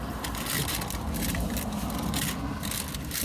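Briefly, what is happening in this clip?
Close-up chewing of a crisp-fried onion ring, with irregular crackly crunches, over a steady low rumble.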